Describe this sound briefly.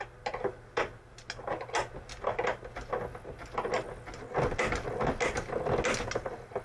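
Socket ratchet clicking in short irregular runs as the fridge door's hinge bolts are backed out.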